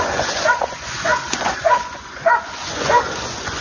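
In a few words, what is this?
dog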